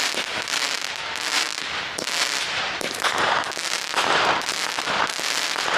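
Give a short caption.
Aerial fireworks bursting overhead in a dense, rapid crackling and popping.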